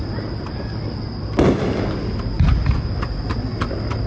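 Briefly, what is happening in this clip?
Aerial fireworks shells bursting overhead.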